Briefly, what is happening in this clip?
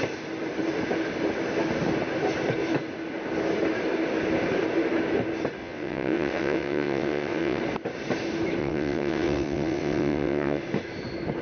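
Commuter train carriage running along the track, heard from its window: a steady rumble with the wheels clicking over rail joints, and a steady tone that comes and goes.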